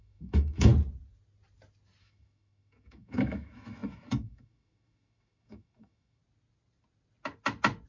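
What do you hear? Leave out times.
Front-loading washing machine door and loading handling.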